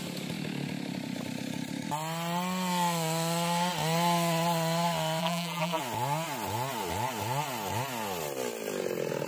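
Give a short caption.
Stihl two-stroke chainsaw cutting through a tree trunk, its engine pitch repeatedly rising and dropping back as the throttle is worked and the chain loads in the wood.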